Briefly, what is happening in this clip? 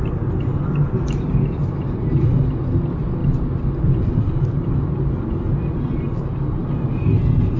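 Car on the move: a steady low rumble of tyres on the road and engine, with a few faint ticks.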